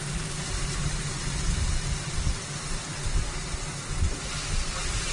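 Onions and mashed roasted eggplant frying in mustard oil in a kadhai on lowered heat: a steady sizzle over a low, steady hum.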